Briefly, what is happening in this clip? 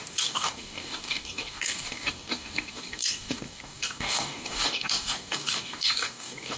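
Close-up chewing of fried catfish: wet mouth clicks and smacks scattered throughout, with a handful of sharper, louder clicks.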